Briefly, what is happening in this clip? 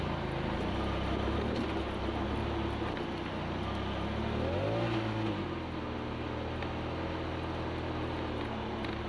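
Honda Pioneer 1000 side-by-side's twin-cylinder engine running as it drives over dirt and gravel, with tyre and road noise underneath.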